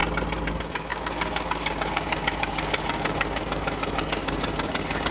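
1977 GMC dump truck's engine running at a steady idle with a rapid, even clatter; the low rumble eases slightly about half a second in.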